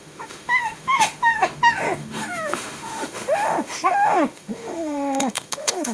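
Shih Tzu puppy whimpering: a quick run of short, high, whiny cries, each falling in pitch. Near the end come a few sharp clicks.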